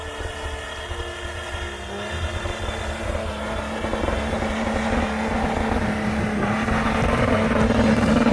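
A Nissan Patrol SUV's engine pulling hard under throttle as it climbs through snow, its note holding steady and growing louder as it comes up close.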